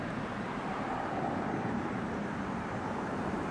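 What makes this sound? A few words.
road traffic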